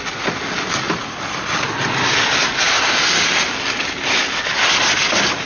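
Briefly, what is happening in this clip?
A rag wiping and rubbing around the rim of a metal paint tin.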